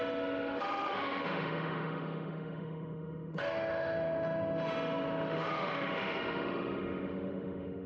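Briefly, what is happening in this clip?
Bells struck in a quick run of several notes, each ringing on and slowly fading.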